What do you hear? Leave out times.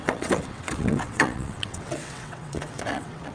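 A flat-blade screwdriver prying plastic push-pin clips out of a truck's plastic radiator cover panel.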